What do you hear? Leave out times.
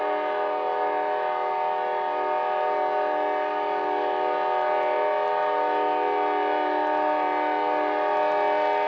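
Norfolk Southern diesel locomotive's air horn sounding a steady multi-note chord without a break, loud and unvarying: the horn that kept blaring for about three hours.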